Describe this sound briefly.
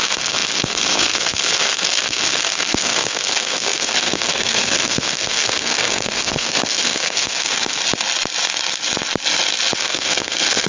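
Stick (SMAW) welding arc crackling steadily, with frequent sharp pops.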